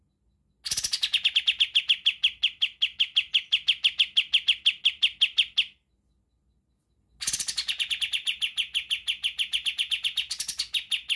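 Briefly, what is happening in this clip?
Kapas tembak bulbul singing its coarse, tightly packed rattling trill (besetan rapat kasar).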